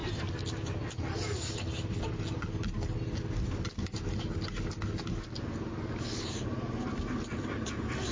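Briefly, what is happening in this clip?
Close-miked eating by hand: wet chewing, lip-smacking and slurping of rice and oily curry, with fingers squishing and mixing rice on a plate, many short clicks and a few louder wet bursts, over a steady low hum.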